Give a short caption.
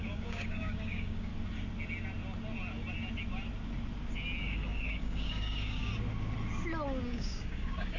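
Engine and road noise from a moving car, heard from inside the cabin as a steady low rumble, with indistinct voices over it.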